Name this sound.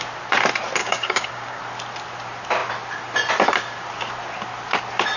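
hand tools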